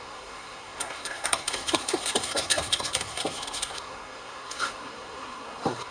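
Small wire whisk beating a garlic-and-oil salad dressing in a glass bowl: a quick run of clinks against the glass for about three seconds, then a few lighter knocks.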